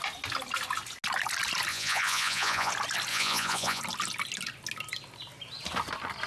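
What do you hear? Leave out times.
Hands rubbing salt over a whole scaled fish in a stainless steel bowl to clean off its slime: intermittent wet rubbing and scraping with scattered clicks and knocks against the bowl.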